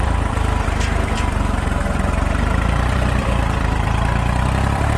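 New Holland 3630 tractor's diesel engine running steadily under load while working a super seeder through wet mud.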